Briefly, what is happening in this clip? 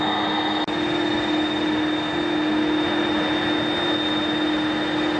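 Airbus A300-600ST Beluga's General Electric CF6-80C2 turbofan engines running at low taxi thrust, a steady jet whine with a high tone over a broad rush.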